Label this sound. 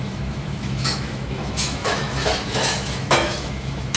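noodle slurping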